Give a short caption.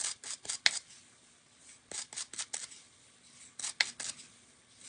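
Small brush scrubbing old grease off the tiny metal gear on an HO model locomotive axle.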